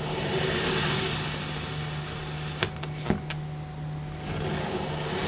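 Kitchen knife slicing down through a block of kinetic sand, a steady hissing rustle of the grains parting. About halfway through come two sharp knocks half a second apart, and near the end the rustle of the next slice begins.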